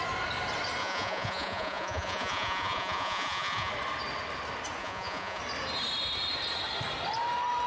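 Indoor volleyball rally echoing in a gym: the ball being struck and landing in sharp knocks, short high squeaks from shoes on the hardwood court, and voices calling in the background.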